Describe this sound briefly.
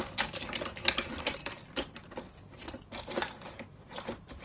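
Hard craft tools and supplies clattering and rattling as they are rummaged through.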